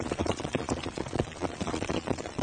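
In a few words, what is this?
rain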